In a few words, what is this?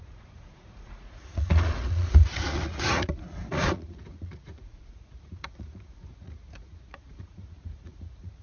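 packing paper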